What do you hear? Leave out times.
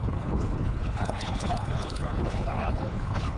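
Wind buffeting the microphone on an open boat at sea: a loud, steady low rush.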